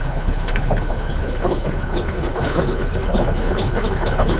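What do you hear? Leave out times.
Anchor chain clanking and rattling link by link as the windlass hauls it up into the chain locker, over a steady mechanical hum.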